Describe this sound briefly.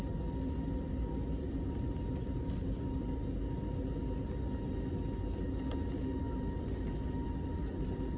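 Airliner cabin during the takeoff roll and lift-off: a loud, steady rumble of the engines at takeoff power and the wheels on the runway, with a thin steady whine over it.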